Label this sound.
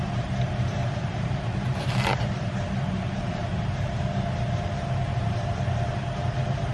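hum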